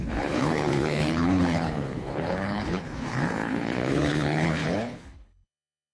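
Suzuki 250 four-stroke motocross bike revving hard on a dirt track, its pitch climbing and dropping several times as the rider works the throttle and gears. The sound fades out and stops about five and a half seconds in.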